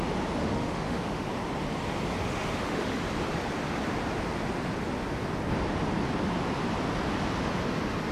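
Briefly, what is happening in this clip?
Ocean surf breaking and washing up a sandy beach in a steady rush, with wind rumbling on the microphone.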